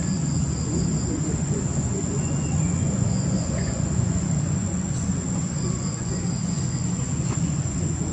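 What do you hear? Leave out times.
Insects calling: one steady high-pitched trill throughout.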